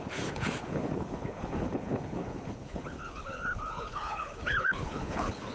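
Wind rumbling on the microphone, with a run of short, high, wavering calls from about two and a half seconds in, loudest about four and a half seconds in.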